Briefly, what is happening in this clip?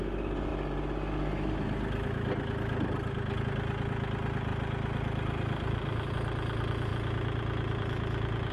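Kubota L2501 compact tractor's three-cylinder diesel engine running steadily as the tractor drives up onto a trailer.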